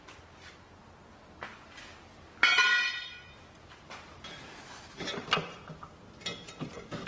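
Steel hand tools clanking on metal: one loud ringing clang about two and a half seconds in, then a run of lighter clinks and knocks.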